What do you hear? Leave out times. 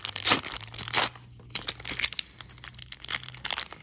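Trading card pack wrapper being torn open and crinkled by hand, in a run of irregular crackles and tearing noises.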